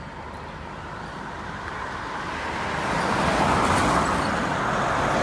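A pickup truck passing close by on the road: its tyre and engine noise swells to a peak about three and a half seconds in, then fades away.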